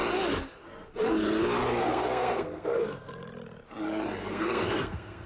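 A lion roaring three times, each roar lasting about a second with short pauses between.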